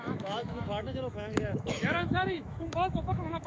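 Players' voices calling out across an open cricket ground, with a couple of sharp knocks, about half a second and one and a half seconds in.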